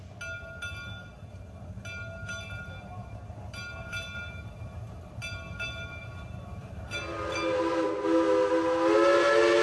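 Steam whistle of a 1923 Shay geared steam locomotive blowing one long chord of several notes. It starts a little past halfway through and gets louder about two seconds later. Before it, regular pairs of light metallic clicks come from the moving train.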